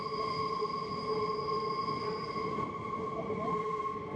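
MF77 Paris metro train running at speed, heard from inside the car: a steady, loud pitched whine over the rumble of the wheels on the track.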